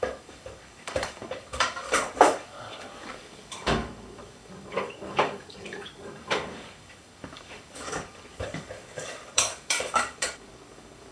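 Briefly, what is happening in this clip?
Metal cookware and utensils being handled: irregular clanks and clinks of a stainless mixing bowl, pots and kitchen utensils, several with a short metallic ring.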